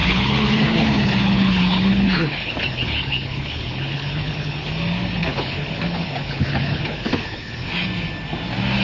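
Heavily loaded pickup truck's engine revving up and down under load as it pushes through deep mud. It is loudest at first, eases off about two seconds in, and revs up again near the end.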